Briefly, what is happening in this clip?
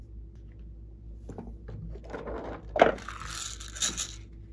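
Hands handling slime and plastic packaging.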